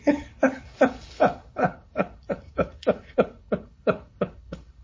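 A man laughing: a long run of about a dozen short 'ha's, evenly spaced and each dropping in pitch, that grow fainter toward the end.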